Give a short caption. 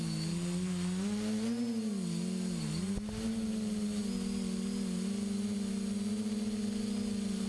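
Homebuilt multirotor drone's motors and propellers humming steadily, heard loud and close from its onboard camera.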